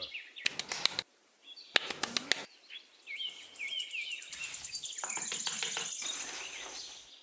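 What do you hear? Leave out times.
Small birds chirping in short repeated phrases, over intermittent scraping and tapping of a small metal hand trowel working sand.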